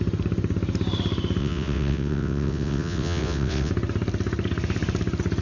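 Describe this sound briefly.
Komodo dragons tearing at a goat carcass: scattered cracks and crunches of flesh and bone being torn, over a steady low hum.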